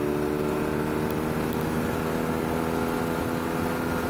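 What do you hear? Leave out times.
BMW R nineT's 1,170 cc boxer twin pulling through the gears on the open road, its pitch climbing slowly as the bike accelerates.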